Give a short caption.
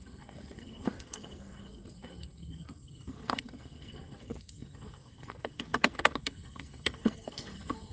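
Irregular clicks, snaps and rustling of mangrove twigs, roots and mud as people move and search through the mangrove undergrowth.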